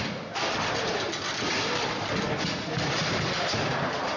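Foosball table in play: rods being slid and rattled and the ball knocked about, over a steady noisy din.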